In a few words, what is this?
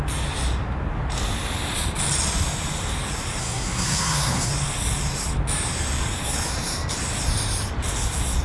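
spray can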